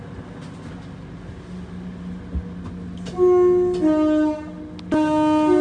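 Two-tone train horn sounded from inside the driver's cab, starting about three and a half seconds in: a high note that slides into a low note, a short break, then the low note again with the high note joining it. Before the horn there is only the cab's steady low hum.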